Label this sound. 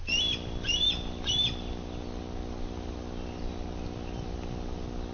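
eagle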